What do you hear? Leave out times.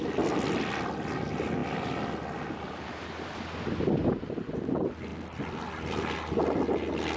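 Single-engine Cessna light plane's piston engine and propeller at full takeoff power as it lifts off and climbs, a steady droning buzz.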